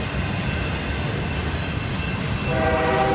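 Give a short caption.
Slow intermodal freight train rolling past: a steady rumble of steel wheels with clacking and occasional sharp clanks from the cars.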